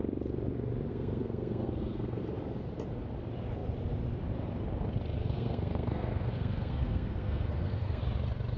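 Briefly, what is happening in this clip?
Aircraft noise: a helicopter's rotor and turbine with steady low engine tones.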